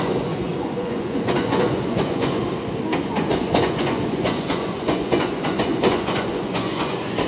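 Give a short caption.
JR West 227 series two-car electric train rolling in and slowing nearly to a stop, its wheels clattering over rail joints and points.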